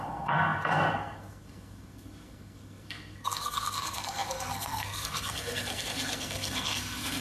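Two short, sharp knocks near the start, then a manual toothbrush scrubbing teeth, a steady rapid brushing that begins a little past the middle and stops abruptly just before the end.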